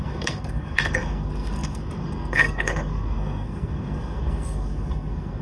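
A few light clicks and taps from a glass spray bottle of dry oil and its metal cap being handled. The sharpest click comes about half a second in.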